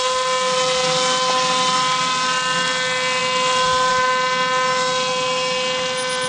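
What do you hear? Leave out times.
Paramotor engine and propeller droning steadily in flight.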